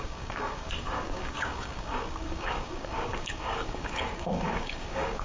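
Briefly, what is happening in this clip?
Eating sounds close to the microphone: chewing, and fingers squishing and mixing rice with mutton curry on a plate, a scatter of small wet clicks and crackles.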